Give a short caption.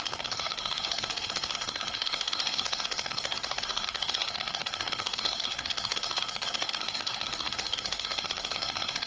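Film projector running: the steady, rapid mechanical clatter of its film-advance mechanism, even and unchanging throughout.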